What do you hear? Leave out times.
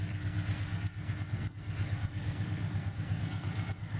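Diesel freight locomotive sounding its multi-chime air horn for a grade crossing.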